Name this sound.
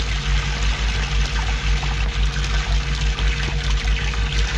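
stream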